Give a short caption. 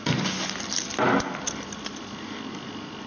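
Handling noise of wristwatches being picked up and moved: a few sharp clinks and knocks.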